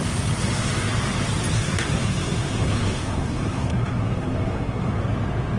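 Steady low hum of kitchen equipment under an even hiss that fades out about three to four seconds in, with a single sharp clink about two seconds in.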